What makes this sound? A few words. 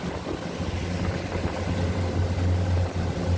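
motorboat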